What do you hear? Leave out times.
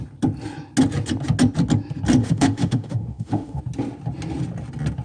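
A hand tool scraped back and forth along the edge of a cupboard in quick repeated strokes, stopping briefly a few times.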